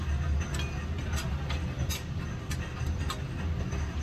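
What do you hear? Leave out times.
Light, irregular metallic clinks and taps of a hand tool and steel rod against flat steel leaf spring blanks, over a steady low rumble.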